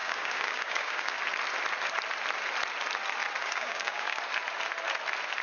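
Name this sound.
audience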